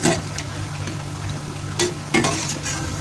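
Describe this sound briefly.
Vadas deep-frying in oil in a stainless steel pan with a faint steady sizzle, while a slotted steel spatula clinks and scrapes against the pan in several clusters of sharp metallic clicks.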